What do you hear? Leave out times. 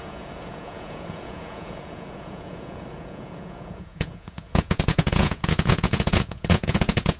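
Ground fireworks fountain set burning with a steady spraying hiss.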